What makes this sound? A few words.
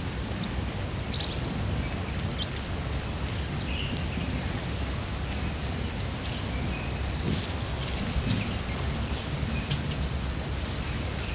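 animal chirps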